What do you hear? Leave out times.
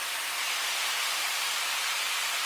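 Beef mince, onion and garlic sizzling steadily in a frying pan as they brown.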